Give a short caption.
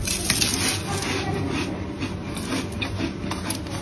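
Flaky freezer frost crunching and crackling as it is scraped and crushed: irregular crisp crunches over a steady low hum.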